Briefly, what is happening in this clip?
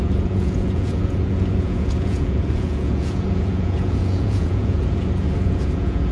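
A parked pickup truck's engine idling, heard inside the cab: a steady low rumble with a constant hum.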